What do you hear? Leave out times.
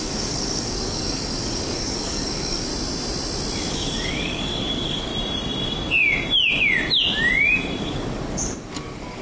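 Green-winged saltator (trinca-ferro) singing.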